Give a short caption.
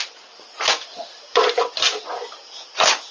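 Machete chopping bamboo.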